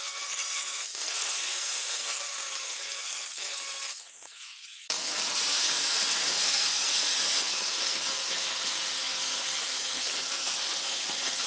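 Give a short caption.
Angle grinder with a flap disc grinding along a steel sword blade, running steadily, in a few cut-together stretches. In the later part the sound turns into quick, regular rasping strokes, with a hand file worked along the blade's edge.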